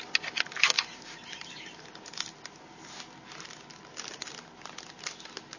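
Plastic bag and shredded-paper packing crinkling and rustling as they are handled: irregular soft crackles, a little louder about half a second in.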